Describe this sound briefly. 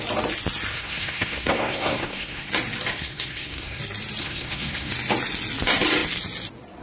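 Curry leaves and dried red chillies crackling and sizzling in hot groundnut oil in a small tempering pan, the tadka for rasam. The sizzle is steady.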